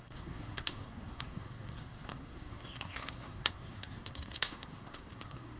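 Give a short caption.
Small fire of dry twigs catching and burning.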